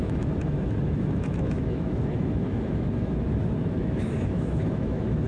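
Steady low rumble of engine and airflow noise inside the cabin of an Embraer E190 airliner during its landing, with a few light clicks and a short hiss about four seconds in.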